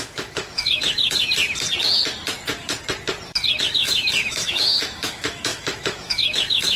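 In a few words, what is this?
bird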